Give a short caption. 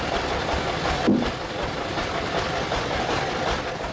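Engine-driven sawmill machinery running steadily.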